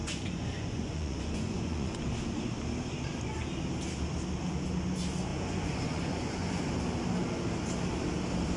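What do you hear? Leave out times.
Steady traffic rumble of a busy street, with indistinct voices mixed in.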